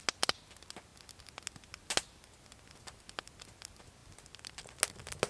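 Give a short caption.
Small wood fire crackling, with irregular sharp pops and snaps scattered throughout.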